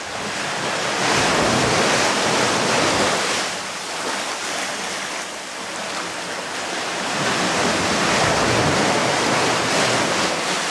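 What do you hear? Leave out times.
Small sea waves washing onto sand and rock.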